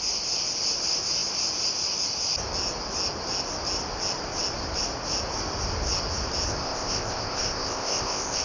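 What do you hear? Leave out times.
Dense, steady chorus of insects chirring in a high, fast-pulsing drone.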